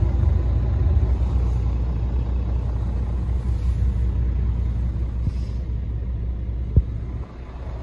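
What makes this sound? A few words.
truck engine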